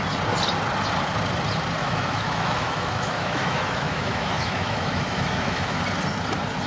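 Dump truck's diesel engine running steadily while its raised bed tips out a load of soil.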